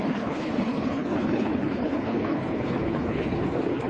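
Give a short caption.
Jet engines of a low formation of Dassault Super Étendard and Rafale fighters passing overhead: a steady, dense roar that grows louder as the jets approach.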